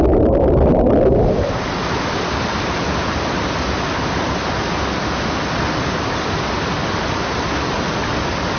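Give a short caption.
Rushing mountain stream, first heard from underwater as a loud, deep, dull rush with little hiss.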